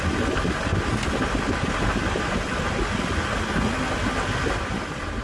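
Low, uneven rumble of outdoor traffic noise mixed with wind buffeting the microphone, with one brief click about a second in.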